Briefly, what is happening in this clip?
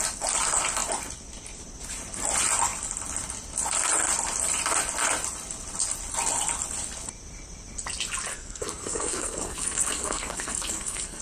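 Water poured from a plastic bottle splashing into a wide plastic funnel and running through it in uneven gushes.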